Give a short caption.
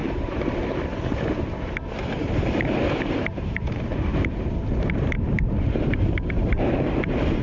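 Snowboard sliding and carving over packed snow, a steady scraping rush, mixed with wind buffeting the microphone and scattered short ticks.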